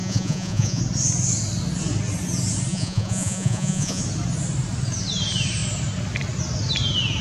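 A series of high-pitched, sharply falling call notes: quick ones through the first half, then two longer, louder sweeps near the end. They sound over a steady low hum.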